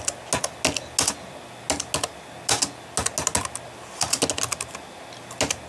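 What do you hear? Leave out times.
Fingers typing on a low-profile white computer keyboard: a fast, irregular run of light key clicks.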